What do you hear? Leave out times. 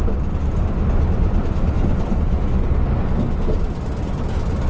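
Steady low rumble of a Volvo B11R coach's diesel engine and tyres at road speed, heard from inside the cabin at the front.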